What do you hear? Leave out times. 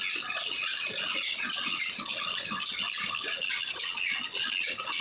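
Drill press boring through steel angle iron with a twist drill bit.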